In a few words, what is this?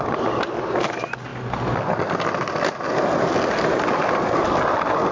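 skateboard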